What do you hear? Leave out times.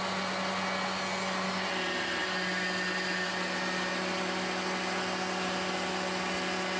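Proxxon IBS/E rotary tool running steadily as a CNC router spindle, its bit milling a shallow contour into a wooden board. Over it.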